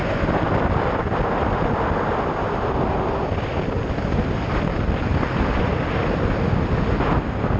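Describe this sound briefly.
Steady wind rush on the microphone of a moving Triumph Tiger 800 XRx motorcycle.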